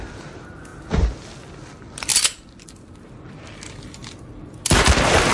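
Four gunshots spread over several seconds, the third thinner and higher-pitched. The last is the loudest and trails into about a second of noisy clatter.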